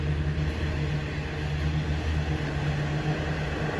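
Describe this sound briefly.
Loaded coal hopper train rolling past.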